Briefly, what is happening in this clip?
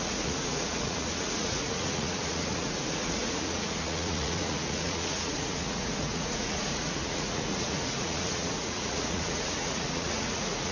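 Steady, loud rush of churning water and wind from a small boat moving at speed, its wake foaming behind it.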